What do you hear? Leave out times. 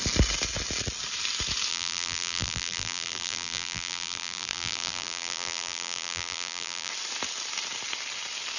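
Green onion, garlic, bell pepper and snap peas frying in oil in a nonstick pan.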